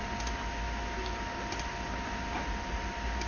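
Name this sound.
computer mouse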